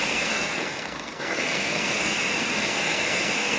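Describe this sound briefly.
Countertop blender motor running, chopping a thick mix of parsley, cilantro, bell peppers and garlic in oil for Haitian epis.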